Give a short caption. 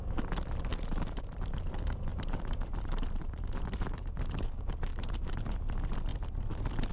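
Honda XL700V Transalp's V-twin engine running under way on a gravel road, with heavy wind buffeting on the microphone and many short knocks from the rough surface.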